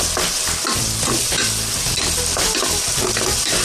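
A wooden spatula stirs diced potatoes and carrots in a pan of soy-sugar sauce, with irregular scrapes and taps against the pan, several a second, over the sizzle of the vegetables cooking.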